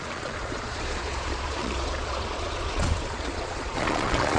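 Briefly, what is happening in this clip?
River water rushing steadily over a riffle.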